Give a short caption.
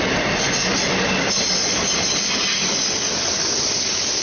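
Union Pacific double-stack container train's loaded well cars rolling past on curved track: a steady rumble and clatter of steel wheels on rail.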